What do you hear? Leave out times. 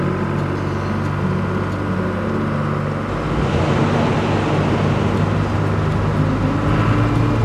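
Tractor engine running with a steady hum.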